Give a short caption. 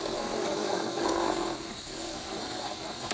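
Electric motor and gearbox of a 1/6-scale FMS Jimny RC crawler whining as it drives over a forest trail, with tyres crunching over pine needles and small stones.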